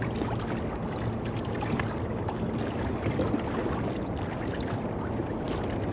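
Water lapping against a kayak hull and a concrete wall: a steady wash with small scattered slaps.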